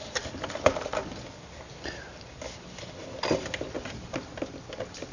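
Light, irregular clicks, taps and scraping of plastic parts being handled: a hose fitting and the plastic lower air box of a Honda Civic's intake being worked loose by hand.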